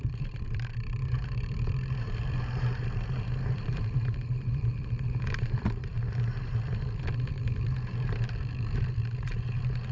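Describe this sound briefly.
Off-road motorcycle engine running steadily as it rides a rough trail, with scraping and clattering from the bumpy ground.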